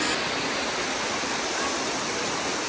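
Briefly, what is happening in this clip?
Steady, even outdoor rushing noise with no distinct events or voices.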